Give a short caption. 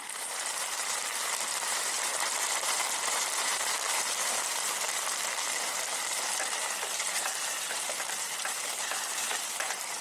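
Potatoes and vermicelli sizzling in a pot on a portable gas canister stove: a steady frying hiss.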